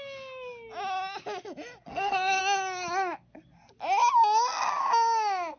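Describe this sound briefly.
A baby squealing in long, high-pitched vocal sounds, about four of them, the first gliding down in pitch.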